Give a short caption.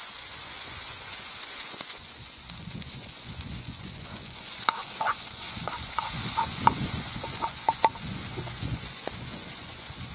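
Sliced vegetables and mushrooms sizzling in a frying pan over a small wood fire, a steady frying hiss.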